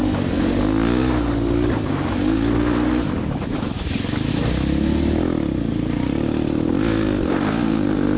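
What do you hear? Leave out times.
Dirt bike engine running close to the microphone, its pitch rising and falling as the throttle is opened and eased over and over.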